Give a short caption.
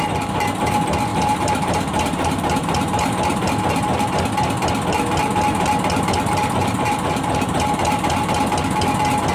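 Fishing boat's engine running steadily with a fast, even chugging rhythm and a steady hum.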